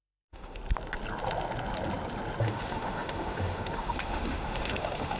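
Underwater sound picked up by a camera in its housing on a coral reef: a steady muffled hiss with scattered clicks and crackles, beginning suddenly about half a second in. Two sharp clicks about a second in are the loudest.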